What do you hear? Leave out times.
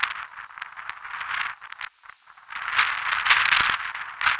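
A woven-stick basket fish trap creaking, rattling and rustling as it is handled, with irregular scraping and clicking.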